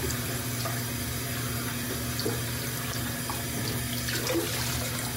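Bathroom sink faucet running steadily, with scattered small splashes as a washcloth is rinsed under it.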